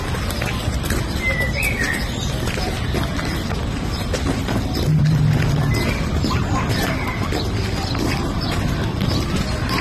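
Pony's hooves on a gravel yard as it is led at a walk: an uneven scatter of small clicks and crunches, with one sharp knock about three and a half seconds in.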